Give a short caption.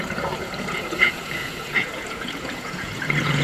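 Scuba diver breathing through a regulator underwater: a steady hiss between breaths.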